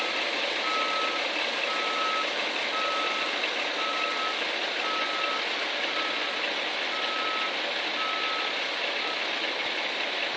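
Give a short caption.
A Freightliner FLD112SD tri-axle dump truck's diesel engine runs with a loud, steady noise as the truck moves.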